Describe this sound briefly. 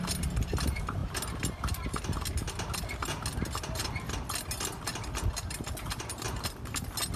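A horse pulling a cart at a steady clip-clop, its hooves striking the paved road.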